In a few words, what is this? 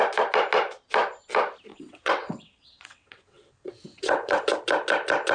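knife chopping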